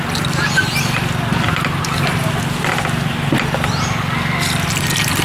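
A wooden spatula stirring flour and egg in a stainless steel bowl, with scattered clicks and scrapes against the metal. Water starts trickling into the bowl near the end.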